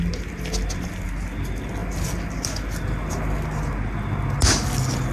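Small plastic wheel parts of a diecast model car being handled and fitted by gloved hands: faint rustling, a light click near the middle and one louder sharp click about three-quarters of the way through.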